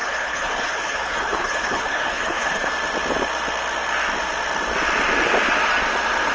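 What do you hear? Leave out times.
An engine running steadily with a faint high whine over it, broken by a few loud knocks or bangs.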